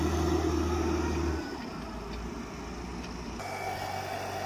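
Diesel engine of a Caterpillar wheel loader running loud as its bucket pushes into a pile of sand, easing to a lower, steadier running sound after about a second and a half. Near the end the engine is heard from farther off.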